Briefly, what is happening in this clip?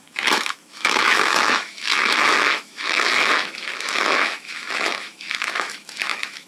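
Hands crushing and crumbling dry soap with cornstarch.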